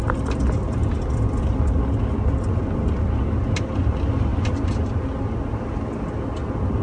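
Road noise inside a moving car's cabin: tyres on wet pavement and the engine, a steady low rumble.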